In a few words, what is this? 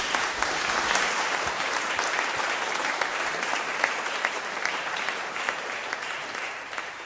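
crowd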